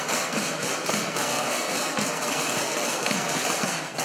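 A group of snare drums played together in a continuous roll, a dense steady sound with no separate strokes standing out.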